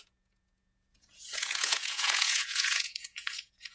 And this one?
tearing and discarding paper
the recording of a tearing paper, turning it into a paper ball and discarding it in a plastic bucket.
recorded with a SF-666 condenser microphone
edited with adobe audition 2018
discarding, paper, ripping, trash